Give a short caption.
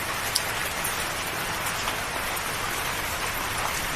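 Gentle rain falling steadily: an even hiss with scattered single drops ticking sharply through it.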